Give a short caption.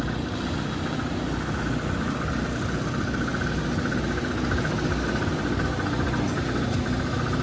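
Steady low hum of motor-vehicle engines with traffic noise, running evenly without sudden events.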